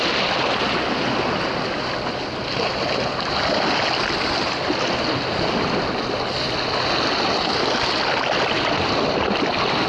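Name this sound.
waves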